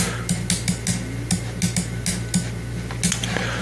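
Irregular light clicking from computer input at the desk, about three or four clicks a second, over a faint steady low hum.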